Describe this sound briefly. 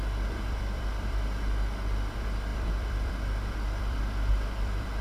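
Room tone of a voice-over recording: a steady low hum with a faint even hiss, and a few soft low bumps.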